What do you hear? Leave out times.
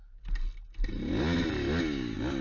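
Pitster Pro 160cc pit bike's single-cylinder four-stroke engine.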